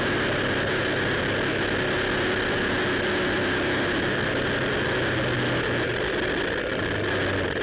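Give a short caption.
Motorcycle engine running under way, loud wind noise on the microphone, with the engine note rising and falling several times as the revs change.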